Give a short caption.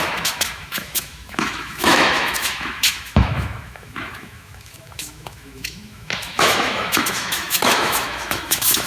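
Tennis balls being struck by rackets and bouncing on an indoor hard court during a rally.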